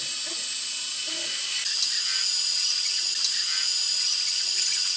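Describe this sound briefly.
Metal lathe turning down a welded steel gearbox shaft: the spindle running and the cutting tool taking a steady cut, a high whine over hiss.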